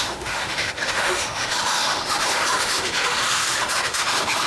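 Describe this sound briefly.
A glue bottle's applicator tip rubbed back and forth over the back of a sheet of patterned paper.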